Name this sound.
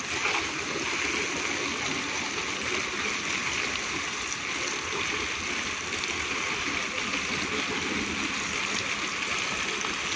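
hose water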